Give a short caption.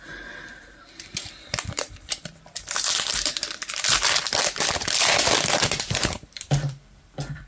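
A Topps trading card pack's foil wrapper being torn open and crinkled by hand.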